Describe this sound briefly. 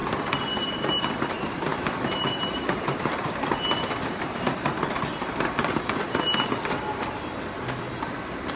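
Miniature ride-on train rolling along its track as the locomotive, open cars and caboose pass, the wheels clicking over the rail joints. A few brief high squeaks come through the rolling sound.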